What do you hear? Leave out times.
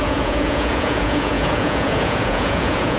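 Empty autorack freight cars rolling past on steel rails with a steady, loud running noise.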